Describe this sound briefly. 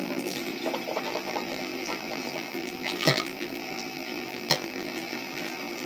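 Bathroom sink tap running steadily, with a few sharp knocks and clatters as things are handled at the basin.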